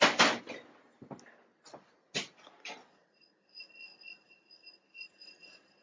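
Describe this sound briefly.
Crushed allspice being tipped out of a stone mortar into a metal bowl, with a series of knocks and clinks as the mortar and pestle tap against the bowl.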